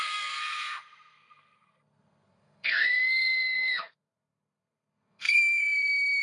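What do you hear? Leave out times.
Women screaming: a string of about ten separate, very high-pitched screams with short gaps between them, several of them sliding down in pitch.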